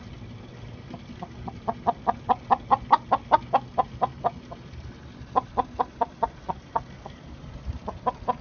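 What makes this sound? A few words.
chicken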